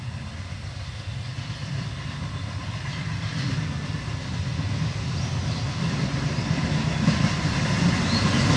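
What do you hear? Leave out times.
Small motorised rail inspection trolley running along the track: its motor and its wheels on the rails grow louder as it approaches.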